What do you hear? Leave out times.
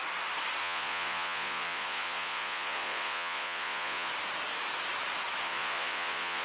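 Steady hiss throughout.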